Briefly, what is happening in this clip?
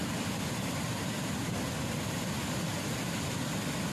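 Water pouring over a dam spillway and churning through the foaming rapids below it: a steady, even rushing.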